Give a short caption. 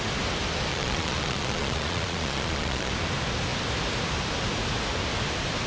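Waterfall in full spring flood, swollen with melting snow: a loud, steady rush of water that holds even throughout.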